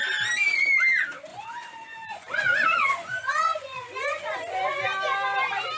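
A group of young children shouting and shrieking excitedly over one another as they scramble on the floor for piñata candy, loudest in the first second.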